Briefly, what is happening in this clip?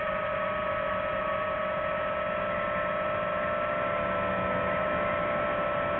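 Quadcopter drone's propellers and motors humming steadily in flight, a constant pitched drone.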